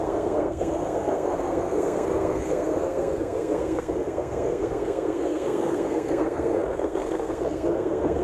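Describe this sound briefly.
Steady rush of wind buffeting the microphone on a motorcycle moving at road speed, with road noise mixed in.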